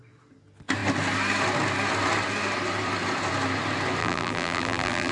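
Sonai countertop blender switched on about half a second in, its motor running steadily as it blends eggs and flour into a batter.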